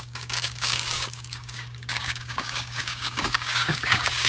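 Packaging from a diamond painting kit crinkling and rustling continuously as it is handled and opened.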